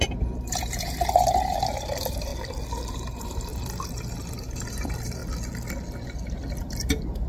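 Gasoline pouring from an old fuel/water separating filter canister into a glass cup, loudest for a couple of seconds about half a second in, then fading to a faint trickle.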